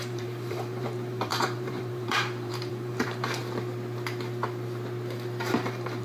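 Scattered light clicks and taps of a screwdriver and hands on plastic packaging, freeing an RC car's steering-wheel remote from its box tray. The sharpest click comes about two seconds in, over a steady low hum.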